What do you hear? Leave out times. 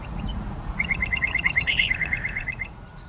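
A pair of bokmakieries duetting.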